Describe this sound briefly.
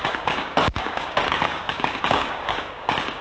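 A line of military-class pistols fired by several shooters at once.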